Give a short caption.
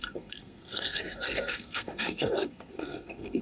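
Close-up biting and chewing of watermelon: wet crunches and mouth clicks.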